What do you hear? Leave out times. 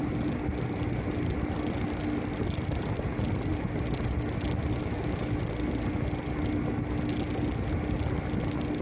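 Pair of 2006 Evinrude 200 hp E-TEC two-stroke V6 outboards running steadily at planing speed, a constant engine tone over a rush of wind and water from the wake.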